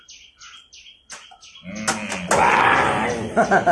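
A small bird chirping in short, high notes repeated about four times a second, clearest in the first second and a half.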